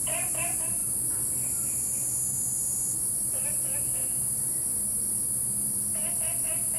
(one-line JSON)
{"title": "青蛙阿婆家, Taomi Ln., Puli Township - Insects called", "date": "2015-08-11 05:26:00", "description": "Frogs chirping, Insects called, Small ecological pool, Dogs barking\nZoom H2n MS+XY", "latitude": "23.94", "longitude": "120.94", "altitude": "463", "timezone": "Asia/Taipei"}